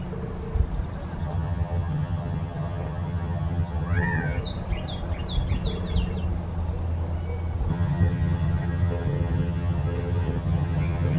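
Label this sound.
quail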